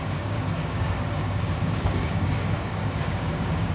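Steady background hum and hiss, a low continuous rumble with no voice, with one small click about two seconds in.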